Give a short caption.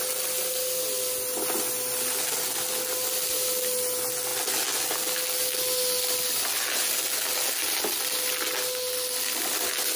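Vacuum cleaner running with a steady whine over a rushing hiss of air, while dry debris is sucked up with scattered crunches and rattles, a few of them louder.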